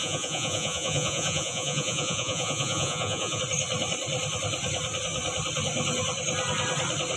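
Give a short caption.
Small air compressor running steadily with a hum, while a paint spray gun hisses.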